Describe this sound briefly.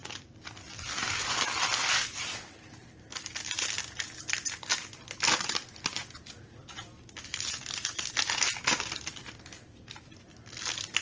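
Trading-card packaging being torn open and crinkled by hand: wrappers and plastic of baseball card boxes and packs. It comes in repeated rustling, tearing bursts with short pauses between them.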